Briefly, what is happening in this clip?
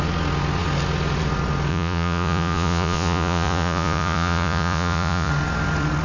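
Zero-turn riding mower's engine running steadily while cutting tall grass.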